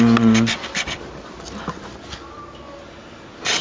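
A man's voice singing a held, level 'da' that stops under a second in, followed by quieter handheld-camera rustle with a few faint clicks and a short noisy burst near the end.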